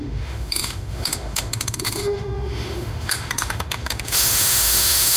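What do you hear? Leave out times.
Aerosol spray paint can: two short runs of sharp rattling clicks.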